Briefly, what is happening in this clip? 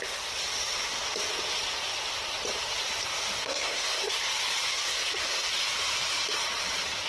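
Pork pieces sizzling in a black iron wok while a metal spoon stirs them.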